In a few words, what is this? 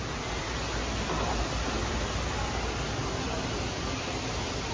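ambient noise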